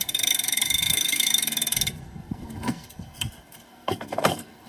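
Self-tailing bronze sailboat winch being cranked with a winch handle: a fast, even ratcheting of its pawls that cuts off suddenly about two seconds in. A few knocks follow as the handle is lifted out and put away.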